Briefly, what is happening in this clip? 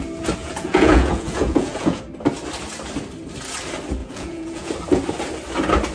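Clutter being handled and sorted on a table: paper and plastic packaging rustling and crinkling, with small knocks of items being picked up and set down.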